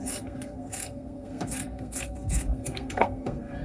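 Scissors snipping through folded layers of polar fleece: a faint series of short, irregular snips, roughly three a second.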